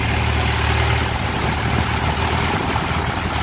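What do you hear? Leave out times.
Long-tail boat engine running steadily under way, with water and wind rushing past the hull.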